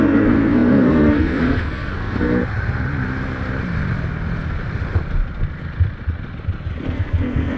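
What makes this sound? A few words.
motorcycle engine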